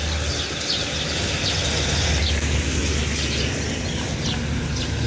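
Small birds chirping over and over in short high notes, over a steady low rumble.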